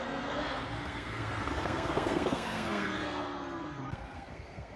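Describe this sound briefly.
A run of short clips of sports car engines accelerating hard away, among them an air-cooled Porsche 911, a Porsche Panamera and a Mercedes-AMG GT roadster. The engine pitch climbs and drops several times through gear changes.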